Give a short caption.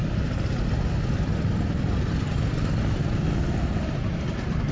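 Street traffic: motorcycle and car engines running in a steady low rumble.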